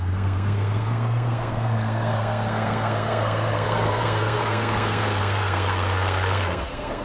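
Semi truck's diesel engine at full load, pulling a weighted sled with a steady, loud drone and a high whine that rises over the first two seconds. The engine note drops off abruptly about seven seconds in.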